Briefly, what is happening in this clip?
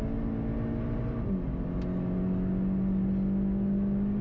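VW Golf 7.5 GTI TCR's turbocharged 2.0-litre four-cylinder engine running hard, with road and wind noise, heard from inside the cabin. Its pitch sinks as the car slows.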